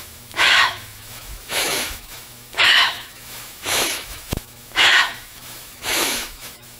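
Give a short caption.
A woman breathing hard and rhythmically.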